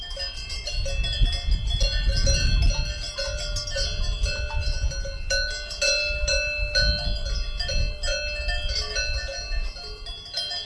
Le Plan/ Haut Combloux: - Le Plan/ Haut Combloux: Walking in the Mtn forest and fields listening to cloches de vache (cow bells)